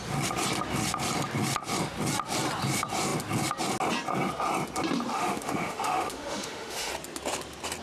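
Stone roller grinding wet cumin seeds on a flat grinding stone (shil-nora): stone rubbing and rasping on stone in repeated back-and-forth strokes with sharp clicks.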